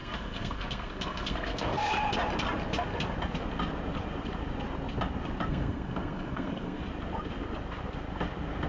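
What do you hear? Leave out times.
Ex-GWR prairie tank locomotive 5526 passing with a train of coaches.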